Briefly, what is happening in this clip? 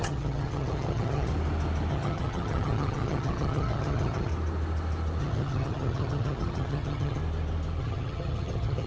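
2007 Peterbilt 335 dump truck's diesel engine idling steadily.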